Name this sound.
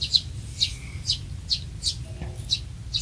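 bird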